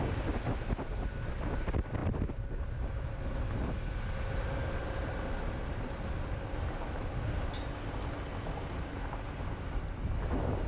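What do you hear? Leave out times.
Off-road vehicle driving along a gravel dirt trail, heard from a camera on its hood: steady wind noise on the microphone over the low hum of the engine and the rumble of the tyres. The engine pitch rises and falls slightly as the vehicle moves.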